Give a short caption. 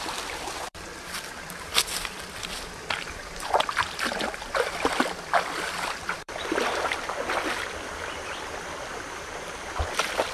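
Footsteps and rustling of leaves and grass as someone pushes through dense undergrowth, heard as irregular crackles over a steady background hiss.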